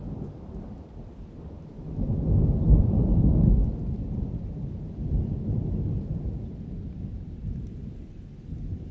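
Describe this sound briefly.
Thunder rumbling: a sudden loud start that rolls on in irregular swells, fading slowly.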